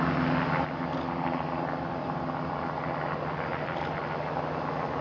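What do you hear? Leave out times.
Boeing 787-9 Dreamliner's turbofan engines running at low taxi power: a steady jet hum with a low drone underneath.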